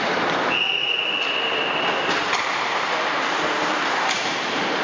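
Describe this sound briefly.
Ice hockey practice on a rink: about four sharp cracks of pucks and sticks striking, over a steady hiss of arena noise.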